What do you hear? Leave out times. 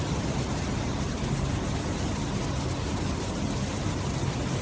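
Toilet tissue roll production line running: rewinding machine, log accumulator and conveyors give a steady low mechanical hum under an even rushing noise.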